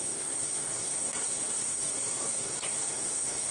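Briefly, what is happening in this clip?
Ground spices sizzling steadily in hot oil in a metal pot while a wooden spatula stirs them.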